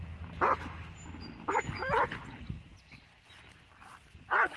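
German Shepherd barking: a single bark about half a second in, two quick barks around the two-second mark and two more near the end.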